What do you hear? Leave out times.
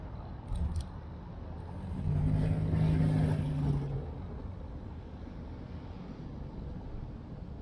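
City street traffic heard from a moving bicycle: a steady background of road noise.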